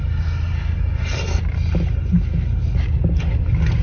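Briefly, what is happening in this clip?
A person chewing a hot mouthful of biscuit and gravy and huffing out air to cool it, with a few light scrapes and clicks, over a low steady hum in a car.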